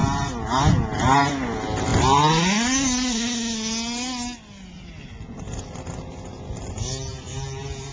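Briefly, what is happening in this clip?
Gasoline radio-controlled car's small two-stroke engine revving up and down, its pitch rising and falling several times.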